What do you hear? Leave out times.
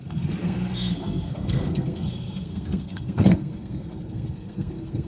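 Road and engine noise inside a moving vehicle.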